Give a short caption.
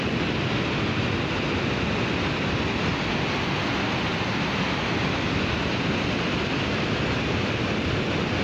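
Fast, muddy floodwater rushing past in a torrent: a loud, steady rush of churning water.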